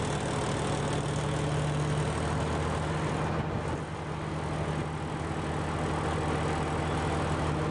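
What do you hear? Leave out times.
Dump truck engine running steadily to power the hydraulic hoist as the dump bed is raised.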